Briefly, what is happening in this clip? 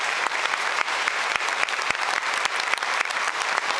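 A large audience applauding steadily, a dense patter of many hands, with single claps from someone close by standing out.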